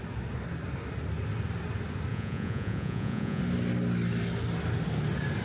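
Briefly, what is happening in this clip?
Steady road traffic of motor scooters and cars driving past.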